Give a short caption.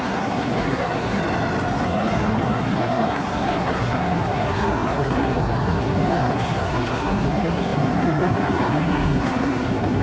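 Double-stack intermodal freight train passing close at speed: a loud steady rumble of steel wheels on rail, with rhythmic clickety-clack over the rail joints and a faint wavering wheel squeal.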